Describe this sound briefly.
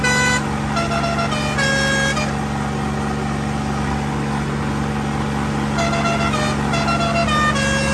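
Sonalika tractor's diesel engine running steadily while driving, with several runs of short multi-tone pressure-horn notes stepping up and down in pitch.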